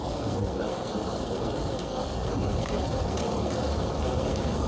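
Riding noise from a fixed-gear bicycle: the chain and tyres running steadily over the road, with a couple of faint clicks near the middle.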